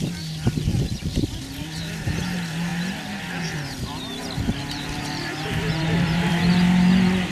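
Renault Clio Sport rally car's engine at speed on a stage, heard from a distance, its note rising and dropping with gear changes and growing louder from about halfway through as the car approaches.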